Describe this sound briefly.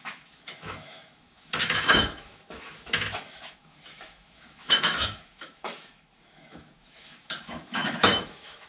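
Metal tools and bicycle parts clinking and clanking in irregular knocks while a bike in a repair stand is worked on by hand.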